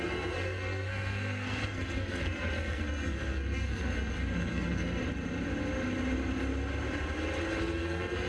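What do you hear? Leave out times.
Late model race car engines running at racing speed, with a constant low rumble.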